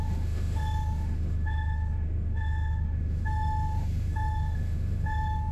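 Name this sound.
vehicle engine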